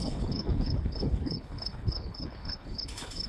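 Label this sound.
commuter train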